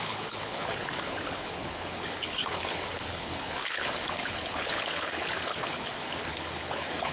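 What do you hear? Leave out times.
Water splashing and sloshing in short bursts as live fish thrash in a bucket of water and are handled in shallow muddy water, with a trickling background.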